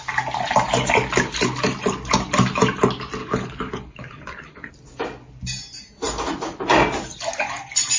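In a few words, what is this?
liquid pouring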